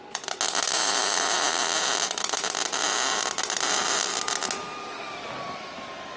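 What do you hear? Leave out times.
Electric arc welding on the steel frame of a trailer.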